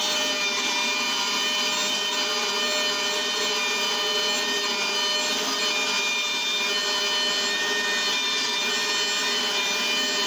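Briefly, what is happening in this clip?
Metabo KFM 15-10 F electric edge milling machine cutting a chamfer into the edge of thick steel plate. Its motor whines steadily under load while the cutter grinds through the metal without a break.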